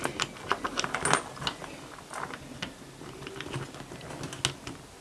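Small metallic clicks and rattles, irregular and scattered, as a microphone's multi-pin plug is fitted into the front mic socket of a CRT SS 9900 CB radio.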